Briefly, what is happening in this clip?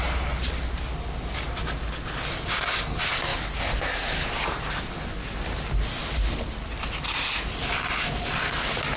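Sheets of paper rustling and sliding under cotton-gloved hands as pages are lifted, shuffled and laid aside, in irregular brushing strokes with a couple of soft taps.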